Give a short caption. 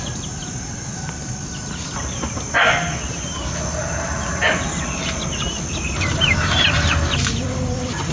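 Chickens clucking and calling on and off.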